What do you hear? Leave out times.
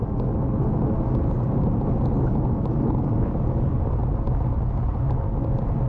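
Steady low rumble of wind buffeting and tyre and road noise on the microphone of a camera riding on a moving e-bike, with a faint steady low hum under it.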